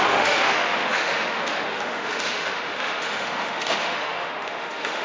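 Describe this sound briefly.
Ice hockey warm-up: pucks knocking off sticks and the boards a handful of times, over steady rink noise from skates and players.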